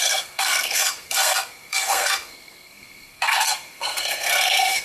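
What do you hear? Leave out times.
A spoon scraping cobbler out of a small aluminum dry baking dish: a quick run of short scrapes against the metal, broken by brief pauses.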